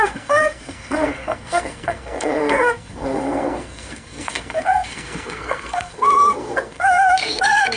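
Young Vizsla puppies whimpering and whining: many short calls, one after another, that slide up and down in pitch.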